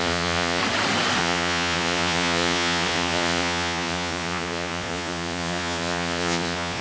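Steady rushing outdoor noise, even and hiss-like throughout, with a single sharp click about six and a half seconds in.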